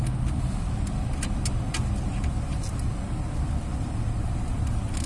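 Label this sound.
wrench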